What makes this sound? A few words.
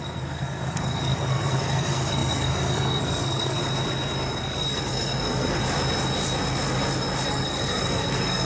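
train horn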